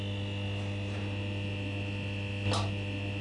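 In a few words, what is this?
keyboard, electric hum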